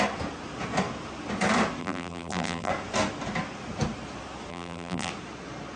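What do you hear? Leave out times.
Irregular knocks and clanks of a sheet-steel workbench drawer being handled, metal tapping on metal.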